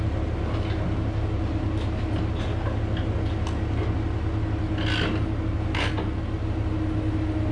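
A heavy engine running steadily, with two short metal clanks about five and six seconds in as a scrap grapple takes hold of a steel frame and lifts it off a flatbed trailer.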